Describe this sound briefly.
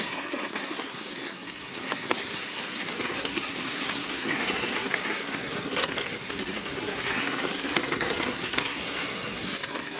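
Cube Stereo Hybrid 160 SL e-mountain bike rolling fast downhill over a rough trail: continuous crackling and rattling of tyres on stones and dirt, picked up by a chest-mounted action camera.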